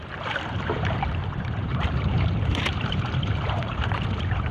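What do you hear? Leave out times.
Wet fishing net being hauled by hand over a boat's gunwale, with water splashing and dripping off it and a few sharp knocks.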